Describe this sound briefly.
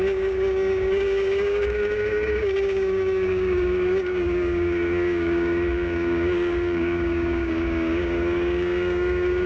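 Motorcycle engine running steadily at road speed.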